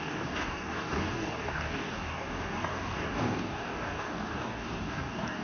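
A bus engine running steadily under a constant street noise.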